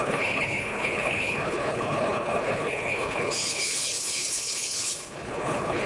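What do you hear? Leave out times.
A CNC milling machine's spindle runs while a quarter-inch end mill cuts a white plastic block, a steady machine noise with a high cutting whine that comes and goes.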